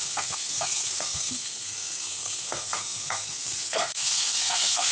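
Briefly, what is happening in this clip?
Food sizzling in a hot pan while it is stirred, the utensil scraping against the pan again and again.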